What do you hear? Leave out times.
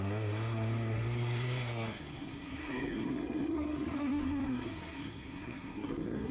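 Suzuki TS100's single-cylinder two-stroke engine being ridden, its pitch rising and falling again and again as the throttle opens and closes.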